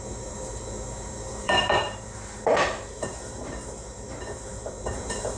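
A spoon knocking against a glass mixing bowl three times about one and a half seconds in, each a sharp ringing clink, followed by soft scraping and handling of biscuit dough in the bowl, over a low steady hum.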